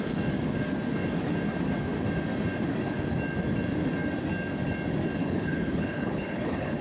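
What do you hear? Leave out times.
Freight train of covered hopper cars rolling past at speed: a steady rumble of wheels on rail with some clickety-clack, and a steady high ringing tone on top.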